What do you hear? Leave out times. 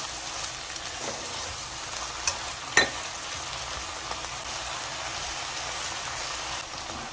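Sliced pork and vegetables sizzling in a hot oiled wok while a wooden spatula stirs and tosses them, with scattered scrapes and a couple of sharp clicks against the pan.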